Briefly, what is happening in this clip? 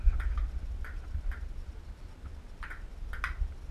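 Table-tennis rally: the plastic ball clicking sharply off paddles and the table, about a dozen irregular hits, over a low rumble.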